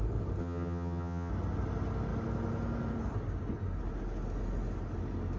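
Diesel engine of a Volvo semi truck running steadily with a low rumble, heard from inside the cab.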